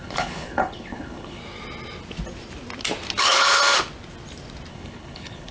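Cordless drill's motor run in one short burst of under a second, about three seconds in: a whine that rises as it spins up, then holds steady before stopping. A few light clicks come before it.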